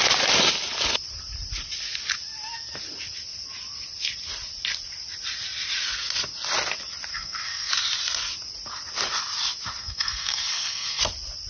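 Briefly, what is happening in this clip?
Bark being ripped off a tree trunk by hand in long strips.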